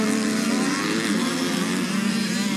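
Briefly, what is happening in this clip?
Several small two-stroke moped-engined motocross bikes racing at high revs, their engine notes overlapping. The loudest engine holds a steady high note.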